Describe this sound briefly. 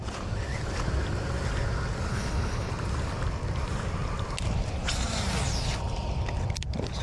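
Wind rumbling on the microphone, steady throughout.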